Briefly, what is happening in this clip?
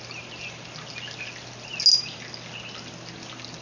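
Cat rolling and rubbing against rough concrete: scattered scraping and rustling of fur on the gritty surface, with a few sharp clicks.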